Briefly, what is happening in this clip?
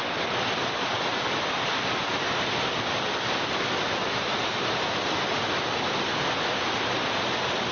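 Rushing water of a mountain stream or waterfall, a steady even noise that doesn't change.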